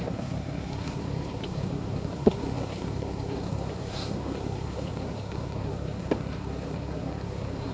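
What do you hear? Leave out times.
Small boat's inboard long-tail engine idling with a steady hum.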